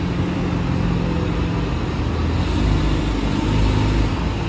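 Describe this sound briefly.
Street traffic: a steady low rumble of car engines and tyres running by.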